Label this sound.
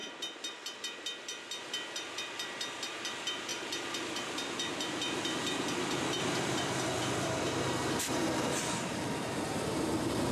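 crossing bell, train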